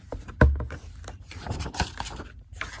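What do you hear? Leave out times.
Pages of a hardcover picture book being turned and handled: paper rustling and scraping under the hand, with a few sharp knocks.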